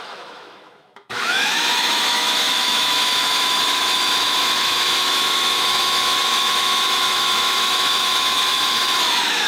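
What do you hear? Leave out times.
Ninja Mega Kitchen System's 1500-watt motor driving the 4-blade assembly through frozen mango chunks in the food-processor bowl.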